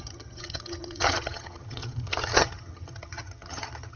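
Foil booster pack wrapper crinkling and trading cards being handled, with two louder rustles about a second and two and a half seconds in, over a low steady hum.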